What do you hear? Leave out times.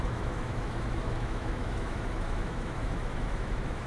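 Steady city background noise dominated by a low rumble of road traffic, with no sudden sounds.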